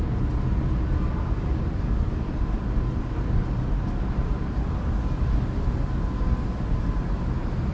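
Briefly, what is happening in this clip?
Steady low city rumble with no single event standing out.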